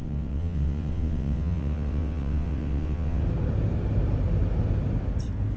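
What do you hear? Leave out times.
Road noise of a car being driven, heard inside the cabin: a steady low rumble.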